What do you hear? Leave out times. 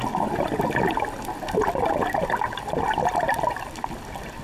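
Scuba diver breathing through a regulator, heard underwater.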